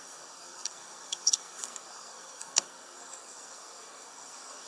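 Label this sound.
traffic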